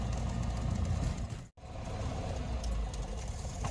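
Cessna 172's piston engine and propeller running at low power on the ground, a steady heavy drone heard from inside the cabin. The sound drops out abruptly for a moment a little under two seconds in, then carries on.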